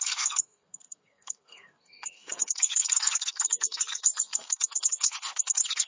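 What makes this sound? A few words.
songbird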